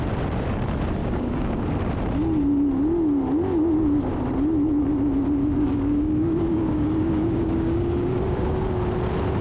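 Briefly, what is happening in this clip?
Off-road race car engine at full load, its pitch climbing and dropping again and again as the driver accelerates, shifts and lifts off along a dirt track, over a steady rush of wind and road noise.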